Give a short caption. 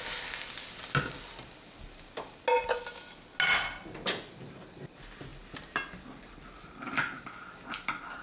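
Freshly fried seafood pancake sizzling as it is slid out of the frying pan onto a ceramic plate.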